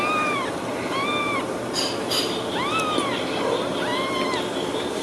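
Very young Ragdoll kittens mewing: about five short, high mews a second or so apart, each rising and then falling in pitch.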